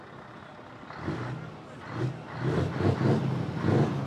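A heavy truck's diesel engine revved in a series of throttle blips. The blips start about a second in and grow louder toward the end.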